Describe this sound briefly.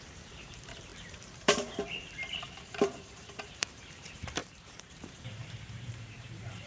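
Aluminium mess tin set down with tongs on a metal mesh grill.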